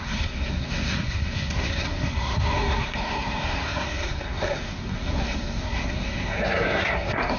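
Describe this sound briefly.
Woven plastic feed sack rustling and being handled close to a phone microphone as cows feed on rotis from it, with rough handling and wind noise on the microphone.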